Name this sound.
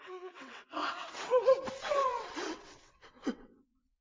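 breathing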